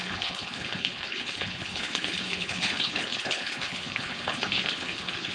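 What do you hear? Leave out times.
Sliced shallots and dried red chillies sizzling steadily in hot oil, with small scattered crackles, as they fry until they brown.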